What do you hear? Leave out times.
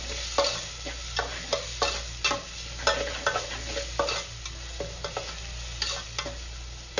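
Chopped onion, green chilli and spring onion sizzling in hot oil in an aluminium pot, with a metal spatula stirring and scraping against the pot's sides and bottom.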